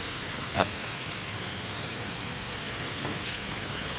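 Steady high-pitched drone of insects in the background, with a couple of faint light taps.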